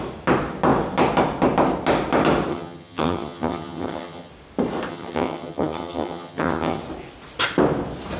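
Chalk writing on a blackboard: a quick run of taps and scratches as the letters are formed, in several bursts with short pauses between them.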